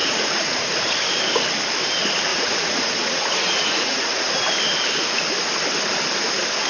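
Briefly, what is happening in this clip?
Shallow creek water running steadily.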